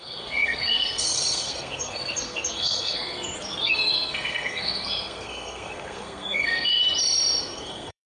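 Several small songbirds singing and chirping in quick, repeated phrases over a steady outdoor hiss. The sound fades in just after the start and cuts off abruptly near the end.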